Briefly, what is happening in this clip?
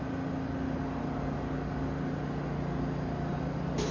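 TTC T1 subway train in an underground station, giving a steady electrical hum.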